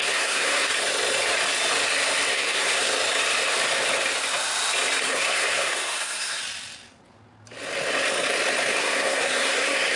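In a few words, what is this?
grinder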